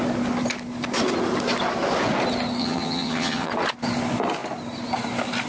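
Clicks, knocks and rattling of plastic parts as a car's front bumper cover is worked loose and pulled off, over a steady low hum.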